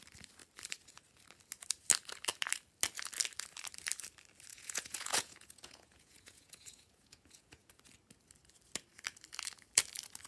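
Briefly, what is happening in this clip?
Soft clay and glossy slime squeezed and pulled apart by hand, giving sticky crackling and tearing sounds in bursts.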